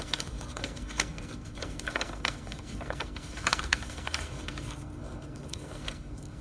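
A paper card handled in the fingers close to a clip-on microphone: scattered light clicks and rustles, with a quick cluster of louder ticks a little past halfway.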